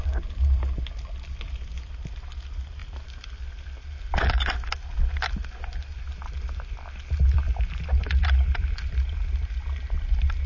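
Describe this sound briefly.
Underwater noise picked up through a camera housing on a speargun during a freedive: a steady low rumble of water flowing past, with scattered sharp clicks and knocks.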